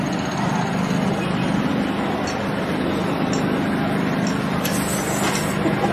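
Steady city traffic noise with a constant low hum.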